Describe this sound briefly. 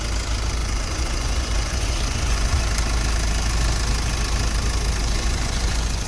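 Mahindra Xylo mDICOR diesel engine idling.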